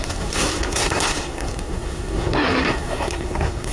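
Clear plastic packaging bags crinkling as small accessories are handled, in a few short rustling bursts, the loudest about two and a half seconds in.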